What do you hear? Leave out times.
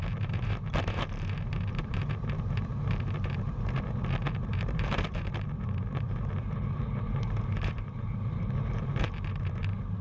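Wind buffeting a bicycle-mounted action camera's microphone, heard as a loud, steady low rumble along with road vibration from the moving bike. Frequent small knocks and rattles come through as the bike rolls over bumps in the road.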